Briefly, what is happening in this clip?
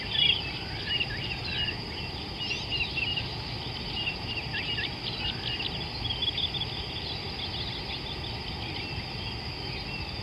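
Birds chirping and calling in short, quick repeated notes, several at once, over a steady high insect drone.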